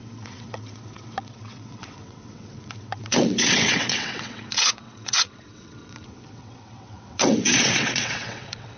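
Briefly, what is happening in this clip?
Three rifle shots from a Schmidt-Rubin 1889 firing GP90/23 handloads.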